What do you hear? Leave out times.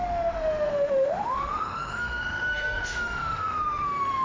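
Fire engine siren on a slow wail, heard from inside the cab. Each cycle climbs quickly.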